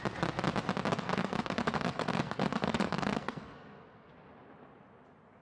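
Final barrage of a Japanese starmine fireworks display: dense, rapid crackling and popping of many bursting shells and crackling stars. It stops abruptly about three and a half seconds in and drops to faint background noise.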